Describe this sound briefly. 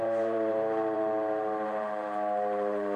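Hand-cranked air raid siren wailing continuously as its handle is turned.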